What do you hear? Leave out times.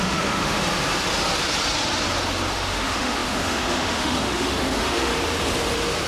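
Qantas Airbus A380's four Rolls-Royce Trent 900 engines on final approach: a steady jet roar with faint whining tones that slide in pitch.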